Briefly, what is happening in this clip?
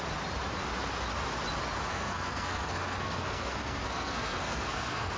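Jet engines of a twin-engine widebody airliner climbing away in the distance: a steady, broad rumble.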